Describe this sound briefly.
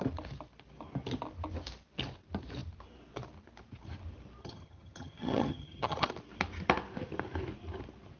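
Sticky homemade slime squished and poked by hand, giving a run of short wet clicks and pops.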